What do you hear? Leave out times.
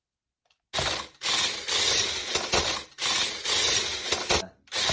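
Toy remote-control car's small electric drive motors and gearboxes whirring in stop-start bursts as its wheels are run.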